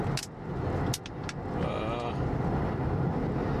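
Steady low road-and-engine rumble heard from inside a moving car's cabin, with a few sharp clicks in the first second and a half.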